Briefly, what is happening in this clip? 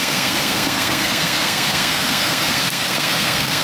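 Heavy thunderstorm rain pouring steadily.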